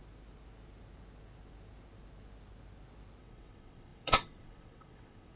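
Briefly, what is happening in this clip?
Siemens Brothers voltage-operated earth leakage circuit breaker tripping.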